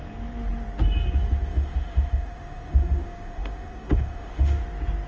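Irregular low thumps and rumble under a steady electrical hum, with a few sharp clicks: about half a second in and twice more near the end.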